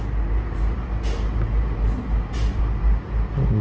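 Steady low background hum with three short hisses, about a second and a quarter apart.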